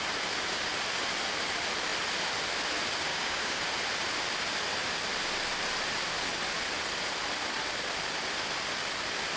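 Steady, even hiss of background noise with no separate events.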